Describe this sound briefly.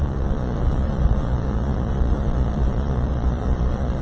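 Steady room noise: a constant low rumble with an even high hiss over it, and no distinct handling sounds.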